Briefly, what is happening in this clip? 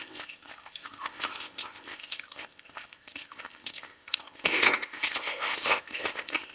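Close-miked eating sounds: biting and chewing pineapple and sauce-drenched seafood boil.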